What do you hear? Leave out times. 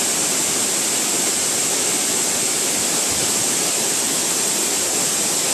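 Waterfall rushing steadily and loudly, water cascading down several rock tiers into a pool close by.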